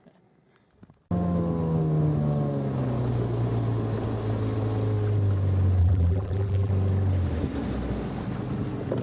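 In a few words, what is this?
outboard motor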